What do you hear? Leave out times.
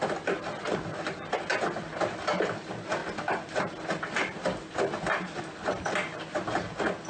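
Bosch Serie 4 VarioPerfect washing machine (EcoSilence Drive) turning its drum during the main wash: water sloshing and patting against the door glass in soft irregular splashes over a steady low motor hum.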